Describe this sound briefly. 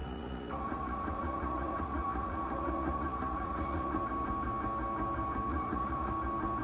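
Stepper motors of a homemade wooden-frame 3D printer whining in steady tones as the print head traces a filament outline.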